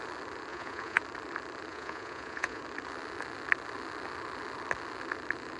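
Steady rushing hiss of small waves breaking and washing up a sandy beach, with irregular sharp clicks scattered through it.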